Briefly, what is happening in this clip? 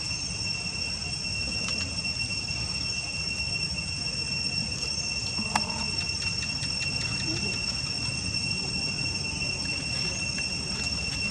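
Steady, high-pitched insect drone over a low background rumble.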